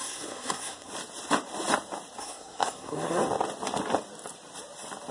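Fabric backpack and the things going into it rustling and scraping as they are handled and packed, with irregular small clicks and knocks. The rustling thickens for about a second a little past halfway.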